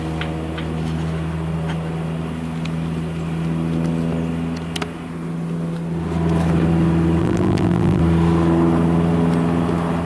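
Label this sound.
engine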